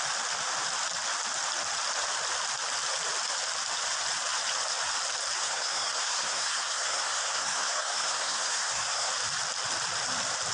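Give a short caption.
Steady rain falling on broad banana leaves and other foliage, a dense, even hiss.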